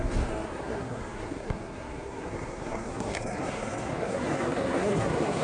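Ocean surf breaking and washing around the wader, with wind buffeting the microphone; the wash grows louder toward the end.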